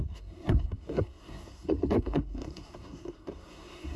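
Plastic knocks and clicks of a 2019 Toyota RAV4 glove box being worked back into place in the dashboard: a handful of sharp taps spread irregularly, a couple of them close together about two seconds in.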